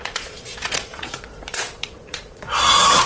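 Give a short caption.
Protective plastic film being peeled off a Samsung Galaxy Z Fold 3 and handled: repeated crinkling and crackling.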